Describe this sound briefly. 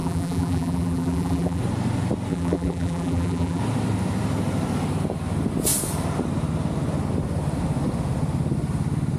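Honda Rebel 500's parallel-twin engine running steadily as the bike rides in close traffic, a continuous low drone that rises and falls a little in pitch.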